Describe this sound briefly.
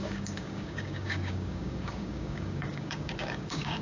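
Pressed powder blush being scraped and crumbled in its plastic compact with the tip of a pair of scissors and a stick.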